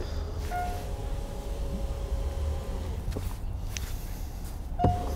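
Mercedes EQS power rear hatch opening on its electric drive: a faint steady hum, with a short beep soon after the start and another beep with a click about five seconds in.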